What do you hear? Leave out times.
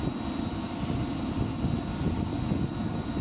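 F-35B Lightning II's F135 turbofan running on the ground: a steady jet roar with a high turbine whine.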